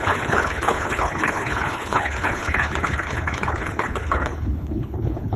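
Audience applause, dense at first, then thinning and dying away about four and a half seconds in, leaving a few scattered claps and taps.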